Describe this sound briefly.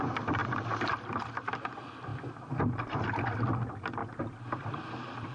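Sea water rushing and splashing around a kayak in surf.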